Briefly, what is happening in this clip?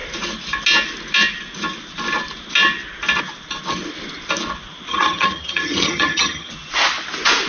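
Irregular metallic clinks, knocks and scraping as hands handle metal parts and tools around a Minneapolis Moline G900 tractor's exhaust manifold during refitting of the manifold gaskets.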